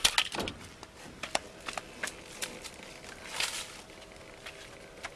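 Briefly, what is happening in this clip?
Scattered crackling, scraping and clicking from hands working on a boat hull as one end of it is lifted.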